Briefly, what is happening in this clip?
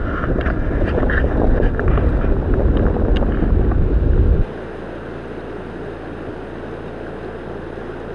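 Rumble and rattle of a car driving over a rough gravel road, picked up by a camera on the hood, with occasional sharp knocks.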